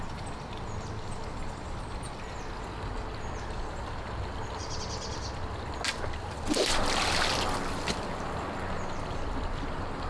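Outdoor ambience at a pond's edge with a steady low rumble, broken by a sharp click and, about a second later, a short sudden swishing noise as a fishing rod and line are worked.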